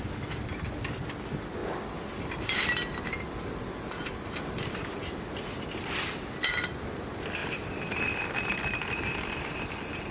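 Clay roof tiles clinking and knocking against each other as they are handled and set in mortar: a few sharp, briefly ringing clinks over steady background noise.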